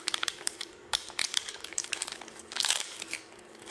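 Plastic packaging crinkling and crackling in the hands as a small flight-controller package is opened, in irregular bursts with a louder flurry about three seconds in.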